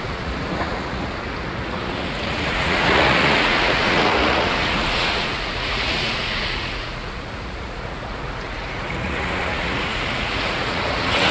Soundscapes > Nature
Calm Sea Waves4 - Japan - Binaural
Recorded waves on a beach in a small quiet town in Japan. Recorded with: Zoom H5 Soundman OKM2 Classic
Beach, Binaural, Field-recording, Japan, Sea, water, Waves